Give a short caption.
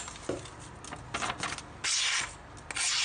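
Damascus-steel Santoku chef's knife slicing freehand through sheets of paper, a paper-slicing sharpness test.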